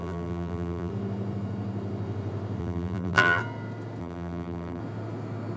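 Steady drone of a car cabin at highway speed, engine and road noise. About three and a half seconds in there is one brief, louder sound with a tone in it.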